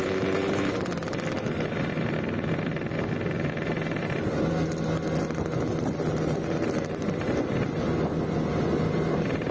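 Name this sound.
motorcycle engine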